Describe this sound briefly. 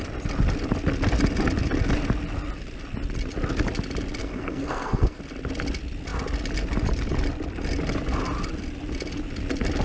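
Diamondback Mission 1 mountain bike descending a dirt trail at speed: tyres rolling and rattling over the ground, with wind buffeting the camera microphone as a steady low rumble.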